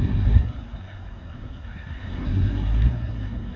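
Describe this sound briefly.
Kubota tractor's diesel engine revving hard in repeated surges, with quieter running between them.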